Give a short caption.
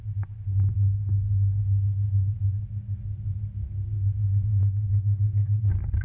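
Loud, steady low rumble heard from a moving chairlift chair.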